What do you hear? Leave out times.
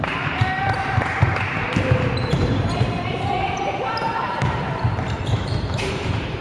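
Basketball game sounds on a wooden sports-hall court: a ball bouncing as it is dribbled, with sharp knocks scattered throughout, under the shouted calls of several players and spectators.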